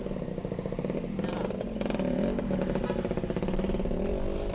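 Vehicle engines in traffic, heard from inside a car cabin, getting steadily louder as the car moves off, with a motorcycle passing close alongside near the end.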